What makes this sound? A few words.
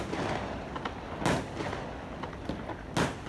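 fireworks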